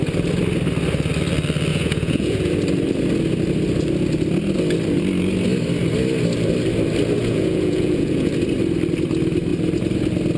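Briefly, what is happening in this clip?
Dirt bike engine running under load, heard close from the bike itself, its pitch rising and falling as the throttle is worked over rough trail, with scattered knocks and rattles from the bike.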